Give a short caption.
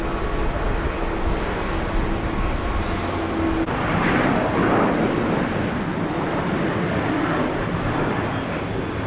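Jet aircraft noise at an airport: a steady drone with a constant hum.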